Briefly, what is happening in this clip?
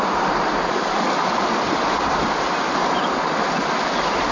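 Steady rushing of a rain-swollen creek's flowing water, an even hiss with no breaks.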